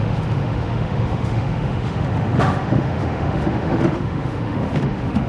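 Steady low mechanical hum, with a few short clicks and scrapes of a hand wrench working on the car seat's mounting bolts.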